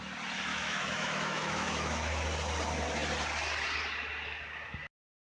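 A vehicle passing by with a low engine hum under a broad rushing noise that swells to its loudest about halfway through and then fades. The sound cuts off suddenly near the end.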